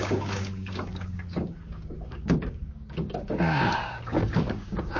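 Scattered knocks and clunks in a small aluminium boat, over a low steady hum that fades out about a second in.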